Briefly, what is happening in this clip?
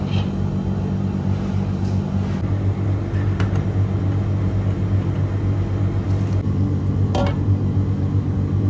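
Hot oil sizzling and bubbling loudly in a large kazan as pieces of food deep-fry.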